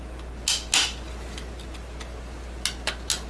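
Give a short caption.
The two plastic halves of a 3.5-inch floppy disk shell being pried apart by hand: irregular sharp clicks and cracks as the joints give way.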